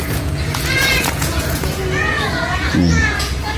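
Children's voices calling and playing in the background, with a short low utterance from a man about two and a half seconds in.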